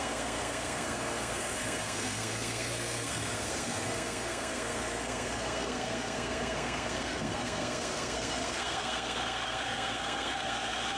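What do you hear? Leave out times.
Hyundai-Kia SKT-21LMS CNC lathe running: a steady machine hum and hiss with several fixed tones.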